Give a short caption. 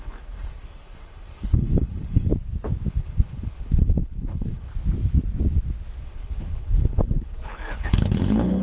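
1992 Honda Prelude's H23A1 four-cylinder heard at the tailpipe.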